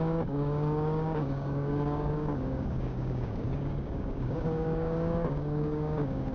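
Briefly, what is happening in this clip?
Yamaha Tracer 900 GT's 847 cc three-cylinder engine pulling hard through the gears.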